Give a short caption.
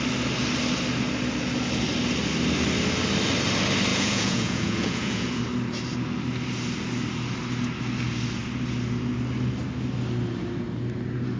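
Large tractor diesel engine pulling a loaded silage wagon, running in a steady drone, with a forage harvester working alongside. The pitch rises and falls only slightly.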